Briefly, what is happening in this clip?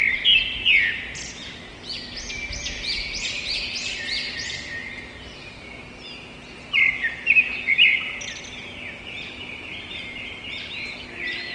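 Birds chirping and twittering.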